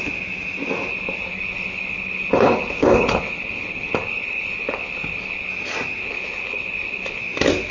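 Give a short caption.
A faint steady high whine and low hum.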